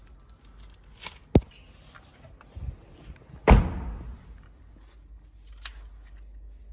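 Toyota Fortuner's doors shutting: a sharp knock about one and a half seconds in, then a louder, heavier door slam about three and a half seconds in that rings briefly in the hall, over a low steady hum.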